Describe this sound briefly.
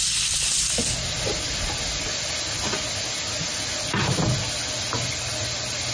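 Ground beef sizzling steadily as it browns in a nonstick frying pan.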